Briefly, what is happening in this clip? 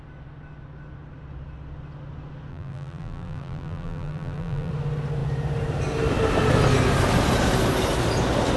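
Metra commuter train approaching and passing over a grade crossing.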